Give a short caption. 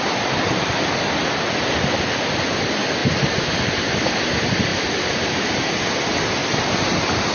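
Muddy floodwater rushing.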